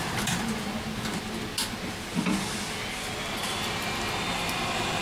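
A few sharp clicks as phone parts are handled, then a hot-air gun starts blowing with a steady hiss from about three and a half seconds in.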